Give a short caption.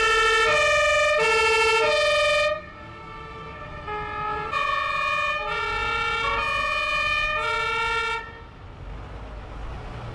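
Two-tone sirens of several fire engines sounding one after another, each stepping evenly between a high and a low note.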